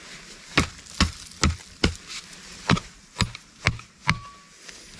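Hand pick with a wooden handle striking into stony soil to dig out a hole: nine sharp blows, about two a second, with a short pause near the middle.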